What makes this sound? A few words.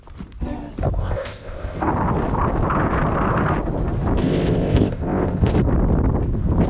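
footsteps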